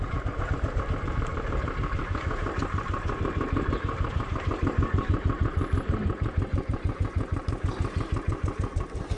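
Motorcycle engine running steadily at low revs with an even, regular beat, which stops shortly before the end.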